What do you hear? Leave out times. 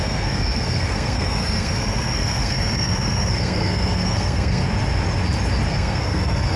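Insects calling in a steady high-pitched drone, with faint regular pulses alongside it, over a low background rumble.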